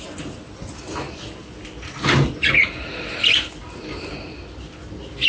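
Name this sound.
budgie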